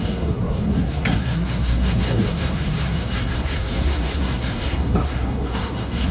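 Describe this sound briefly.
Steady low room rumble with a few scattered light clicks and scrapes of cutlery during a meal.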